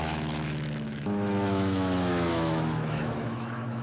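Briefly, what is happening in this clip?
Propeller aircraft piston engines flying past, the engine note bending in pitch as each plane goes by.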